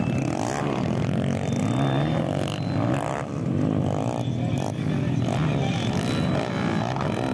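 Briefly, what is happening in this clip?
Several underbone motocross motorcycles racing, their engines revving up and down over one another as they pass and take the jumps.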